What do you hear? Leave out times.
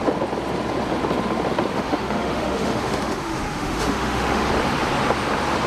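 Shantui crawler bulldozer's diesel engine running steadily under load as it pushes dirt, with a low drone and a slightly wavering engine note.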